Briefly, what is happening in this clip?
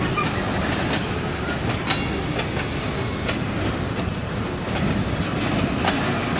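Freight cars (tank cars and boxcars) rolling past: a steady rumble of steel wheels on rail, with a running clatter of wheels clicking over the rail joints.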